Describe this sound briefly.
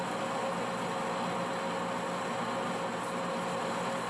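Monarch engine lathe taking a heavy turning cut on a hay-rake spindle: the spindle drive runs steadily under the steady sound of the tool cutting while the chips come off in long stringy ribbons rather than breaking.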